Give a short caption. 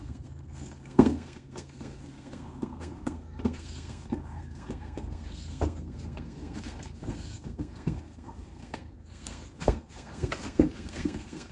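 Bulldog puppy thrashing about with a cardboard box over its head: irregular knocks and scrapes of the box against the floor, newspaper rustling, and the puppy's grunts.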